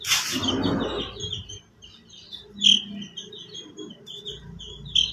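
Young chicks peeping: many short, high chirps in quick succession, beginning about a second in. At the start, a couple of knocks and rustling as a chick is handled.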